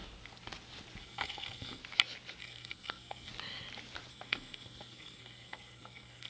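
Puppy playing with a toy ball on a fleece blanket: scattered soft taps, scuffles and rustling as it paws and mouths the ball and is handled, with one sharp click a little over one and a half seconds in.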